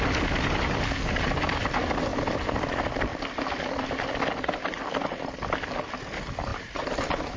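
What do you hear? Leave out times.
Wind buffeting the camera microphone and knobby tyres rolling over a dirt trail as a Giant Reign full-suspension mountain bike is ridden, with scattered rattles and knocks from the bike over bumps.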